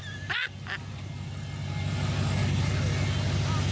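Outdoor street noise: a steady low rumble of road traffic, with three short sharp sounds in the first second.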